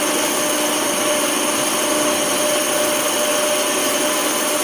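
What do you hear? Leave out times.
Band saw running steadily and cutting into a wooden board, a steady whine mixed with the hiss of the blade through the wood as a series of slots is cut to form a notch.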